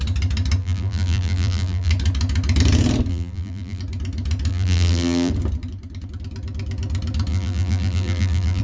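Honda Shadow Spirit 750's V-twin running loudly through Vance & Hines Straight Shots pipes with no baffles in them. It idles and is revved twice, about two and a half seconds in and again about four and a half seconds in.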